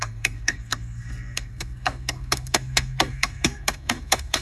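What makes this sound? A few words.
taps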